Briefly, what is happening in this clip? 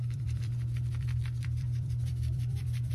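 A seasoning salt shaker being shaken over a fish fillet, the grains rattling in a quick run of light ticks. A steady low hum lies under it.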